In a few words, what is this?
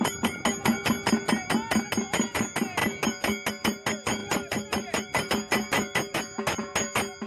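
bell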